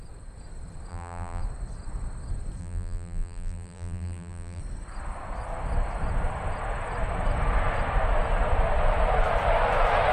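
Jet noise from a CF-18 Hornet's twin General Electric F404 turbofans, a low rumble that builds from about halfway through and grows steadily louder as the jet climbs away from a low approach under power.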